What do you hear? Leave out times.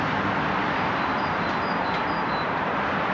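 Steady, even noise of road traffic, with no clear single vehicle standing out.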